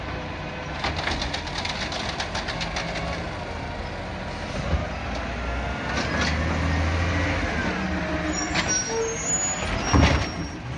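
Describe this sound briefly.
Amrep automated side-loader garbage truck working a curbside cart: the diesel engine runs and rises in pitch with the hydraulic whine of the arm as it grabs, lifts and dumps the cart, with several sharp knocks and bangs of the cart and arm against the hopper.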